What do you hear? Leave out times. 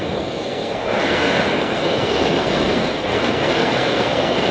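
Skis sliding and scraping over packed snow while the skier moves downhill, with wind buffeting the camera microphone; the noise swells and fades with the turns.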